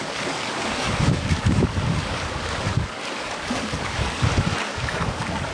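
Sea water washing and sloshing among shoreline boulders, with gusts of wind buffeting the microphone in irregular low thumps.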